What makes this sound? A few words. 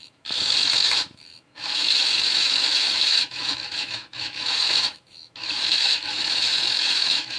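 toy motor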